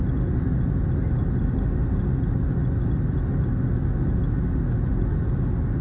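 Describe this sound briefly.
Cabin noise of a Boeing 737-800 taxiing: a steady low rumble from its CFM56 engines at low power and the aircraft rolling on the taxiway.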